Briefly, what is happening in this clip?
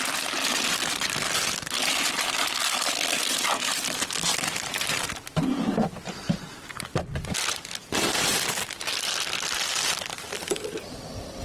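Plastic food bags crinkling and rustling as hands rummage in a cooler.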